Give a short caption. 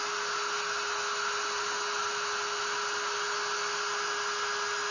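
GP10050 CNC mill's spindle running steadily as its small end mill cuts slots in 1.5 mm brass sheet.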